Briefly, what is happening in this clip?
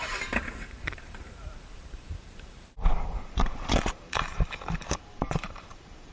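Skateboard on concrete.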